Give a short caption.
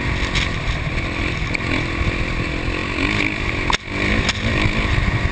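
Dirt bike engine revving up and down repeatedly as the bike is ridden hard across sand, heard up close from the handlebars.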